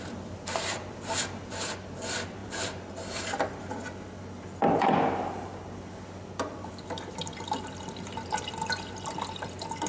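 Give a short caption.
Bottles of oil-seal additive being emptied into an engine's oil filler: liquid glugging and trickling.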